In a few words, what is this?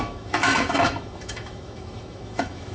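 steamer pot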